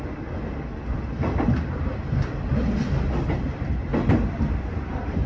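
Diesel railcar running along the rails: a steady rumble with a few sharp knocks as the wheels cross rail joints.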